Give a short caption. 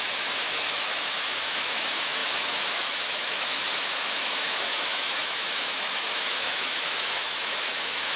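A narrow mountain waterfall splashing down a rock face into a pool. The falling water makes a steady, even hiss that is mostly high-pitched, with little low rumble.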